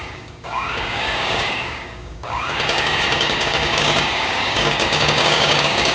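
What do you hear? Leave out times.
Electric hand mixer beating a very stiff cookie dough in a stainless steel bowl: the motor's whine wavers up and down as it labours, with knocking from the beaters against the bowl.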